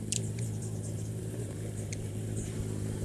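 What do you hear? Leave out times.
A steady low motor hum runs throughout. Several short, high hummingbird chip notes are scattered through it.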